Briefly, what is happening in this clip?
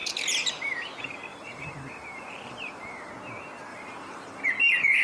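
Male Eurasian blackbird singing.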